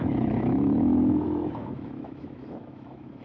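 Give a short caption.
KTM 500 EXC-F enduro motorcycle's single-cylinder four-stroke engine, revving up and down as the bike is ridden.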